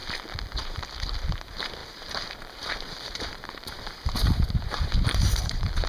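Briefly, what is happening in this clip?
Scattered ticks of light rain falling on an umbrella.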